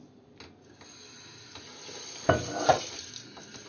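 Metal kettle knocking twice against the sink, about two and a half seconds in, as it is set down under a running kitchen tap; the water's steady hiss builds up around it.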